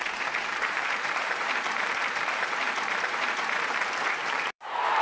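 Applause: steady, dense clapping that cuts off suddenly near the end, followed by a louder rush of noise swelling in.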